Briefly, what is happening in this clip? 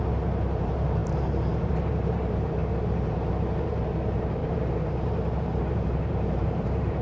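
Kenworth W900L semi truck's diesel engine running steadily at road speed, with tyre and road noise.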